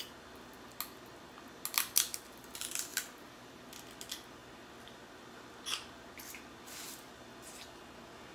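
Snow crab shell being cracked and picked apart by hand: scattered sharp cracks and snaps, the loudest pair about two seconds in, with a few more later.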